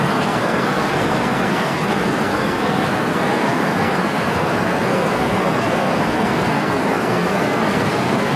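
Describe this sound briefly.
Small waterfall and rocky stream rushing steadily, a constant even sound of running water.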